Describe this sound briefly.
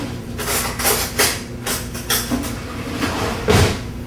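Knocks and clatters of a kitchen cabinet being opened and shut while utensils are fetched; about half a dozen short knocks.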